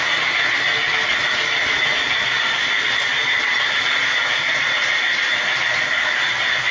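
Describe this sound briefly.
Hot Bee battery-powered toy steam train running on its plastic track: a steady, high-pitched whirr from its small electric motor and gearing.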